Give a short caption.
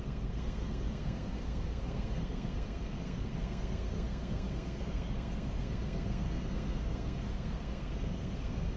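Steady, loud drone of running machinery, low and even throughout, with a few faint steady tones in it.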